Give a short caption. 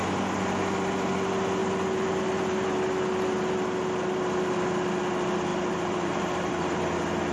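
Truck's diesel engine running steadily under way, heard inside the cab, with a thin whine above the low engine hum.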